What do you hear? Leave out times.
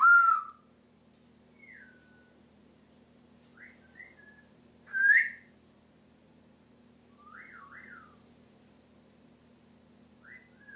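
Timneh African grey parrot whistling: a string of short separate whistled notes that rise and fall in pitch.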